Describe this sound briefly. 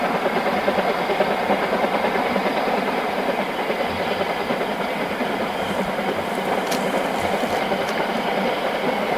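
Narrow-gauge steam locomotive working a train uphill.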